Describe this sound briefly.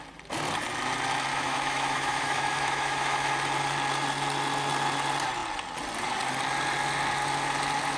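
Countertop electric blender blending pineapple, milk and ice into a shake. After a few faint clicks of handling.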